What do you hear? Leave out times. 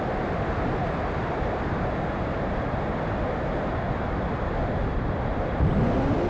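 E-flite Conscendo glider's electric motor and propeller running with a steady whine under a heavy rush of wind over the onboard camera's microphone.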